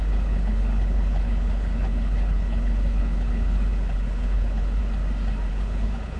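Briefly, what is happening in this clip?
Steady low hum of a car idling, heard from inside the cabin while stopped in traffic.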